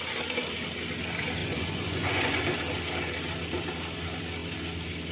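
Electric-motor-driven hammer mill running and grinding lumps of charcoal into powder: a steady motor hum under a gritty mechanical rattle, briefly louder around two seconds in.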